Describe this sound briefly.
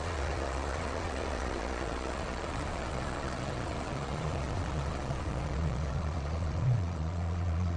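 Yamaha 60 outboard motor running at speed with water rushing and spraying behind the boat.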